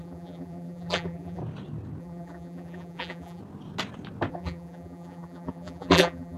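Leather pieces and a small pointed hand tool handled on a tabletop: a few scattered clicks and short crunchy scrapes, the loudest near the end.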